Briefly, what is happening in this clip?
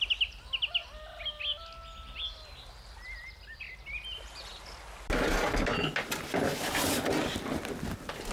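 Birds chirping and whistling: many short calls, some rising or falling, with a few longer whistles.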